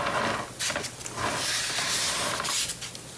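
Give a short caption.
Handling noise: rustling and scraping in a few bursts.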